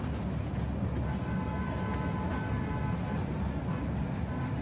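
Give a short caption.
Mini toy train running steadily, heard from inside its open passenger carriage.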